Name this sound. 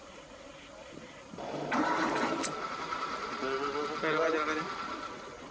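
jeep engine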